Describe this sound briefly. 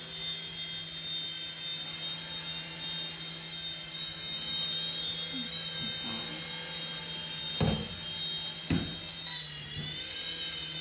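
Toy RC helicopter's small electric motors and rotors whining steadily at a high pitch in flight, the pitch dipping and rising as the throttle changes.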